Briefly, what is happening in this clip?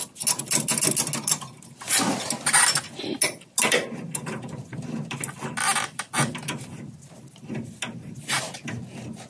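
Rear disc-brake caliper and its bracket being handled and fitted over the rotor: irregular metallic clicks, taps and light clatter of steel parts knocking together.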